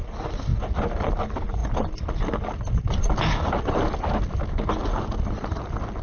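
Mountain bike descending a dry, rocky dirt singletrack: tyres scrubbing over dirt and stones, with a constant, irregular rattle and clatter of the bike over the bumps.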